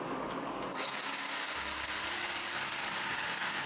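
Hand-held hair dryer switched on about half a second in, after two faint clicks, then running steadily with a loud, even hiss of blowing air as it dries a wet puppy.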